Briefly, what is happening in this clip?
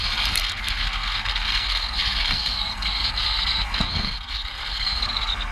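Wind buffeting a camera microphone on a moving vehicle, over a steady rush of tyre and road noise at speed, with a high squeal that comes and goes.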